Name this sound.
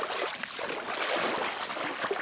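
water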